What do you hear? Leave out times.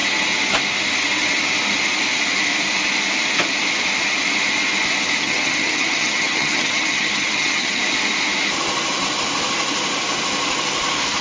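Band sawmill running with a steady machine noise.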